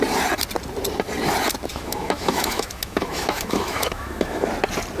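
Ripe mango being peeled with a metal swivel peeler: a run of short, irregular scraping clicks as the blade strips the skin.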